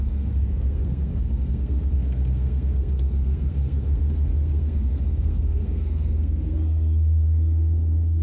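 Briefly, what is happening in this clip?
Low, steady rumble of a car's engine and tyres heard from inside the cabin, driving on a wet road in rain.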